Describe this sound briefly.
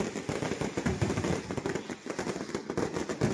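Fireworks display.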